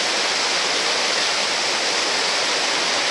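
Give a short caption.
Whitewater rapids running in a steady, even rush as the river pours over a rocky ledge into a hole, the river swollen by a dam release.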